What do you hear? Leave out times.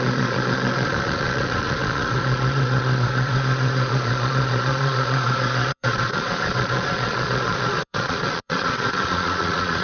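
Guitar drone.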